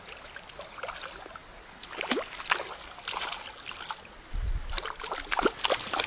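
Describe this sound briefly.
A small rainbow trout splashing at the stream's surface as it is played on the line.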